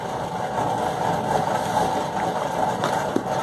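A steady low mechanical hum, like a motor or engine running, with two light clicks at the start as oil pastel sticks knock in their plastic tray.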